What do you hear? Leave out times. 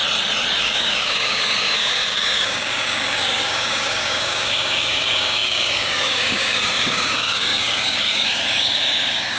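Spray foam hissing steadily out of a hose-fed applicator gun as it fills the gap around a pipe.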